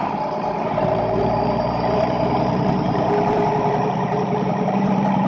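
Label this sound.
tractor engine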